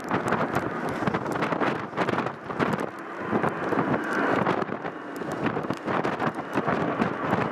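Strong gusty wind buffeting the microphone, over the engine noise of a twin-engine jet airliner climbing away overhead at go-around thrust after an aborted landing.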